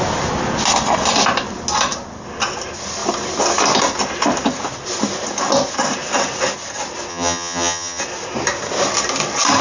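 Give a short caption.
Hands working on fittings and a metal-braided oil line at a milling machine's one-shot lube pump: irregular small metallic clicks, taps and rubbing.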